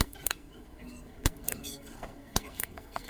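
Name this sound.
desoldering pump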